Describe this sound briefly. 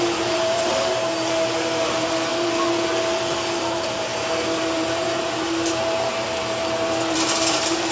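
Vacuum cleaner running on carpet, a steady motor whine over a hiss.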